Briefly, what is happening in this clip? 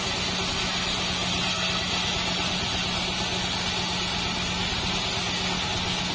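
Engine-driven bandsaw mill running while its band blade cuts lengthwise through a salam wood beam: a steady engine hum under the constant hiss of the cut.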